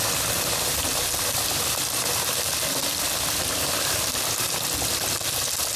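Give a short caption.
Flour-coated chicken pieces deep-frying in hot ghee: a steady crackling sizzle that grows a little louder as more pieces go into the pot.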